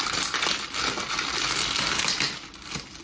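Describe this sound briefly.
Crinkly foil packaging being handled and pulled open by hand: irregular crackling and rustling that comes in bursts, with a few short lulls.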